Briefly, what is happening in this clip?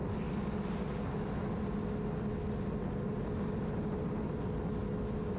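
Sea-Doo RXP-X 300 jet ski's supercharged three-cylinder Rotax engine running at a steady cruising speed.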